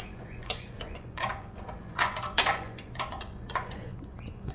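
Scattered light clicks and knocks of hand tools and metal parts being worked on a motorcycle's exhaust mounting, over a faint steady low hum.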